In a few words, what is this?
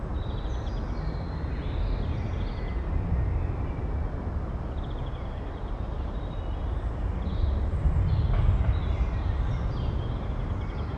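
ambient noise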